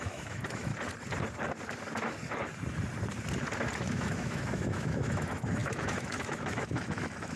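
Mountain bike descending a dry dirt forest trail at speed: tyres running over dirt and roots, the bike rattling over bumps with many small knocks, and wind rushing on the microphone.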